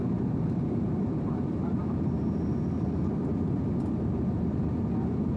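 Steady cabin noise of a jet airliner in flight: the even, deep roar of the engines and rushing air heard from inside the cabin.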